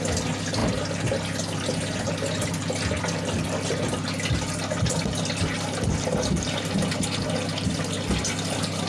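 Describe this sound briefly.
Aquarium filter returning water into the tank: a steady trickling and splashing over a constant low pump hum.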